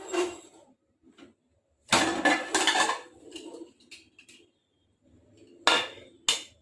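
A metal pressure cooker lid being opened: it rattles and scrapes against the pot as it is worked loose and lifted out, with the longest, loudest clatter a couple of seconds in. Two sharp metal clanks follow near the end.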